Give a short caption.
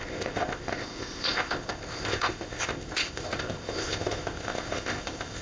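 Irregular small clicks, taps and knocks of hands handling pedalboard parts and power cables.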